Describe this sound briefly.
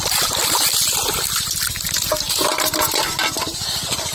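Shallow muddy pond water splashing and sloshing in irregular bursts as someone wades through it, with trickling water.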